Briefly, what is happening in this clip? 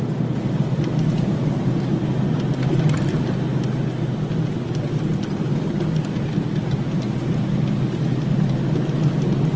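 Car engine and road noise heard from inside the cabin while driving: a steady low hum throughout.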